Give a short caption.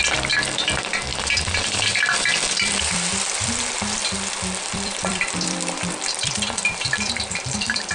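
Battered shrimp deep-frying in tempura oil.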